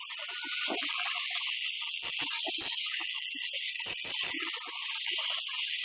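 Thick masala gravy with paneer sizzling in a nonstick pan, a steady hiss, while a silicone spatula stirs it gently with soft scrapes and small clicks.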